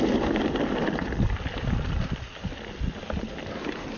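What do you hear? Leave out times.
Mountain bike rolling downhill over a rough, rocky trail: tyre noise and scattered knocks and rattles over the stones, with wind buffeting the microphone. The noise rises and falls with the terrain.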